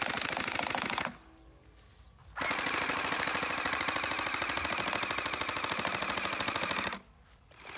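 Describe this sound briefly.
Electric Splatter Ball gel blaster firing on full auto in three long bursts, a rapid run of shots over a steady motor whine, with short pauses between bursts.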